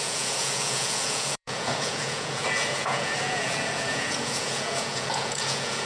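A metal spring-lever ice cream scoop clicks and knocks twice as a ball of vanilla ice cream is released into a glass. A steady hiss runs underneath.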